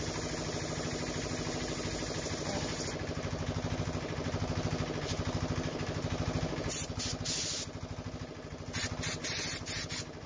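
Gravity-feed spray gun blowing paint in short trigger bursts of loud hiss from about six and a half seconds in, after a steady hiss of air that stops about two and a half seconds in. Under it an air compressor runs steadily with a fast regular pulse.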